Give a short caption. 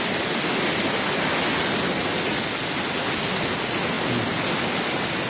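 Heavy typhoon rain pouring onto a flooded street while floodwater rushes past: a loud, steady, even hiss with no breaks.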